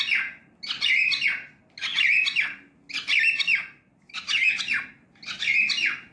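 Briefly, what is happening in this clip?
A lutino cockatiel calling over and over.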